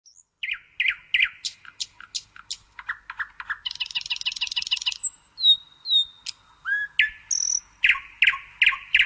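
Nightingale singing: a string of varied phrases with short pauses between them, including runs of repeated notes, a fast rattling trill, thin whistles, and a series of loud repeated notes near the end.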